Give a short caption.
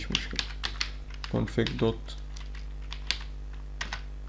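Typing on a computer keyboard.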